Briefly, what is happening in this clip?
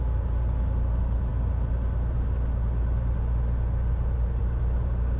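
Volvo VNL 760 semi-truck driving along: a steady loud engine drone and road rumble.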